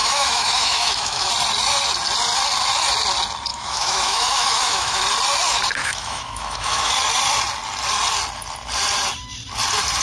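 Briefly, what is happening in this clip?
RC scale model truck's small electric motor and gearbox running as it crawls through grass, with grass blades scraping along the body. The sound cuts out briefly several times.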